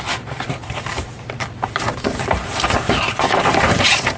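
Soft paper rustling and light taps as a handmade junk journal's cardstock pages and paper tags are handled and turned, getting busier near the end.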